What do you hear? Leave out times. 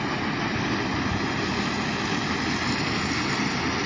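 Harvest machinery running steadily, an engine with a whine that wavers slightly in pitch, growing slowly louder.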